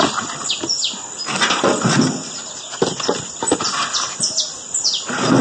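Firewood logs knocking and clattering together as they are taken out of a wheelbarrow and dropped onto a woodpile, a series of separate wooden knocks with a louder cluster near the end.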